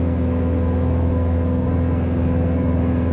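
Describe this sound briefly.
Light training aircraft's engine and propeller droning steadily in the cockpit, a constant low hum with a steady tone over it and no change in power.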